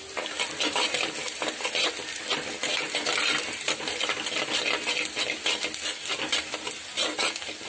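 Chopped onions, curry leaves and green chillies sizzling in hot oil in a clay pot while a metal spoon stirs them briskly, clicking and scraping against the pot several times a second. The onions are being fried toward golden brown.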